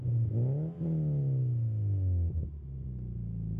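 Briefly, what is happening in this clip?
Subaru BRZ's 2.0-litre flat-four boxer engine through a newly installed Invidia N1 cat-back exhaust, loud, deep and rumbly.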